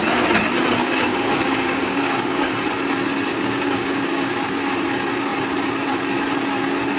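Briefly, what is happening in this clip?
Hamilton Beach 58175 800-watt blender with a glass jar blending a green smoothie: a short click.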